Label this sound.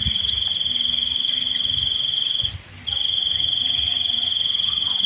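insect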